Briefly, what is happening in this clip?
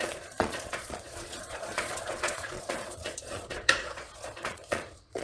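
Wooden spatula stirring a thick, stiff rice-and-lentil dough in a metal pot: irregular scraping and knocking against the pot.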